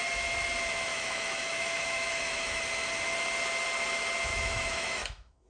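Electric drill running steadily with a repurposed milk-frother shaft fitted with two timber paddles, mixing acrylic pouring paint thinned with water in a cup; it stops suddenly near the end.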